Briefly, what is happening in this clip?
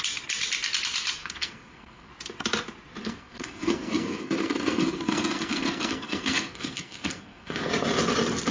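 Unboxing sounds: a cardboard box handled and opened, and plastic film crinkling and rustling.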